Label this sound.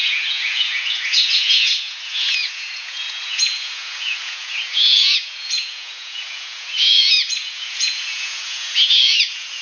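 owl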